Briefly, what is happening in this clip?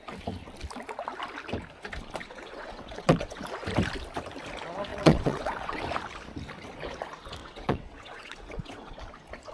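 Kayak paddling: paddle strokes splashing in the water.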